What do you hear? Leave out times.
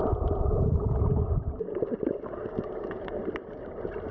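Muffled underwater water noise picked up by a submerged camera: a gurgling drone that swells and fades several times, with scattered sharp clicks.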